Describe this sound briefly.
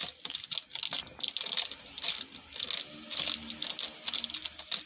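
Dense, irregular crackling and crinkling as a cat chews and paws at a strip of plastic packing tape on a cardboard box.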